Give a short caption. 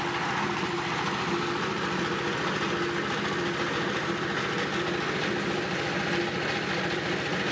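Screw-type mustard oil expeller running under load, crushing seed and pushing out oil cake: a steady mechanical noise with a constant hum.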